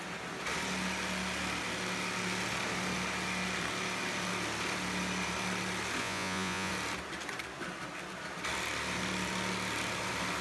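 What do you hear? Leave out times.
Computerized industrial pattern sewing machine stitching a shoe upper clamped in a template, running steadily with a steady hum underneath.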